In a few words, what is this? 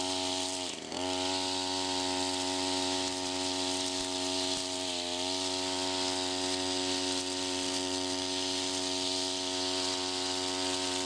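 brush cutter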